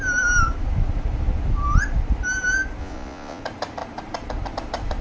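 Alexandrine parakeet whistling: twice a short upward whistle followed by a longer held note. A quick run of sharp clicks follows.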